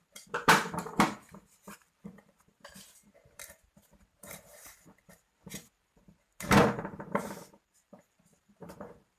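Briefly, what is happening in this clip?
Screwdrivers clinking and scraping against a two-stroke oil pump and the metal engine cover it is mounted in, in irregular bunches of knocks and rattles with short pauses between them.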